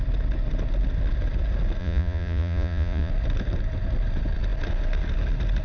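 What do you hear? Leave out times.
Cruiser motorcycle underway: wind rushing over the microphone at speed, with the engine running beneath.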